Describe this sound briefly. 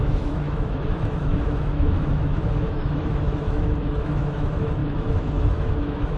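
Steady rumble of wind and road noise while riding a bicycle, with a faint steady hum underneath.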